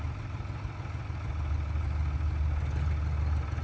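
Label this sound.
tractor engine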